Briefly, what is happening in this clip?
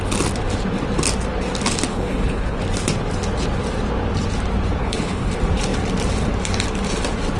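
A plastic courier mailer being slit with a utility knife and torn open, crinkling with scattered sharp crackles and clicks at irregular intervals.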